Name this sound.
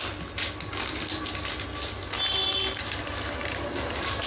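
plastic wrapper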